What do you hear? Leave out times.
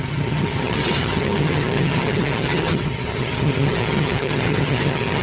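MIG welder tack-welding steel brackets onto a chassis frame: the arc crackles in short runs, over a steady hum.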